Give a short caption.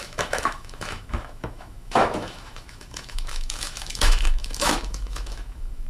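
The foil wrapper of a trading-card pack being torn open and crinkled by hand.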